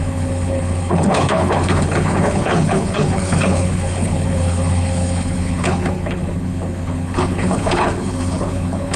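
Komatsu PC200 excavator's diesel engine running steadily under load while the machine digs and swings, with irregular clanks and knocks from the bucket and working gear as it scoops wet mud.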